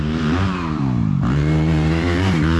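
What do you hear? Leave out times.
Dirt bike engine revving hard and easing off as it is ridden in a wheelie attempt.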